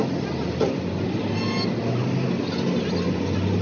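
A machine running with a steady low hum, with a single sharp knock about a second in.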